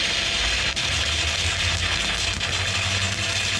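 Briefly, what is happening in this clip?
Electric arc welding on a steel saddlebag bracket: a low hum under it.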